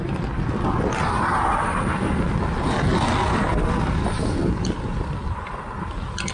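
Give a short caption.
Steady wind rumble on the microphone while riding, with motor traffic passing on the wet road.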